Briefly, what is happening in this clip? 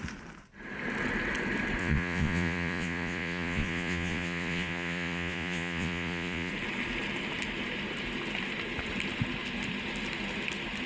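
Underwater ambience: a steady crackling hiss full of scattered clicks.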